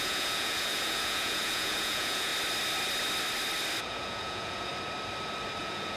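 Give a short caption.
F-35B's F135 turbofan running at idle: a steady high jet whine with several held tones over a continuous rush of noise.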